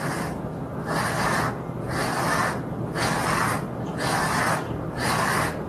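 Grooming brush drawn repeatedly through a Jindo-mix dog's coat: short, faint rasping strokes, about ten in quick succession.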